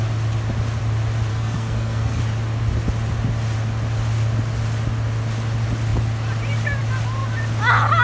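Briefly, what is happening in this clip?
Towing motorboat's engine running steadily at speed, a constant low drone, with wind on the microphone and the churn of the boat's wake.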